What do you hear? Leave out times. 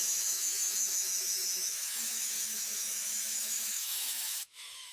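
Hand-held angle grinder working on a hammer's metal handle.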